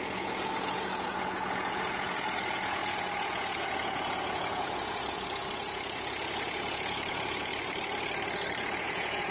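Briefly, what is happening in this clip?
Tractor-driven wheat thresher running steadily, the tractor engine turning the threshing drum through its PTO shaft as sheaves are fed in. A dense, continuous machine hum whose pitch dips slightly and recovers now and then.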